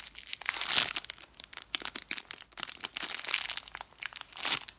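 Thin clear plastic packaging crinkling in quick, uneven crackles as hands squeeze a foam squishy toy through the bag, loudest about a second in and again near the end.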